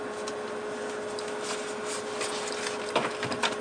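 Small clicks and knocks of objects being handled and set down on a desk, loudest about three seconds in and again just before the end, over a steady faint tone.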